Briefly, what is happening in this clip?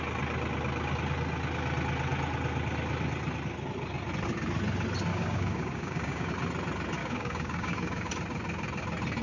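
Sonalika 47 tractor's diesel engine running steadily as the tractor drives along, heard close up from the driver's seat.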